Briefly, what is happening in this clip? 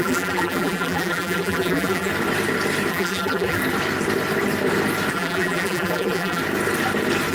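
Aquarium air stones bubbling steadily, a constant rush and fizz of water with a steady hum underneath.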